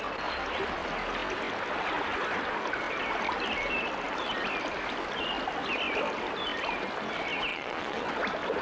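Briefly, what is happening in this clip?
Steady rush of a stream's running water.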